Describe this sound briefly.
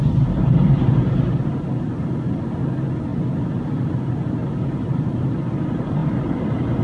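Automatic car wash heard from inside the car.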